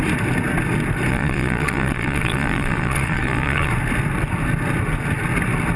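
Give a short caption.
Steady road rumble and wind rush picked up by a camera mounted on a road bike's handlebars as it rides over rough pavement.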